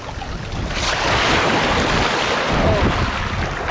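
Shallow surf washing in over the sand, swelling about a second in, with wind buffeting the microphone.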